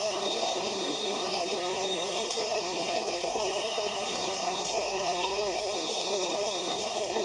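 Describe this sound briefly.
Plastic sheeting rustling and knocking as it is handled.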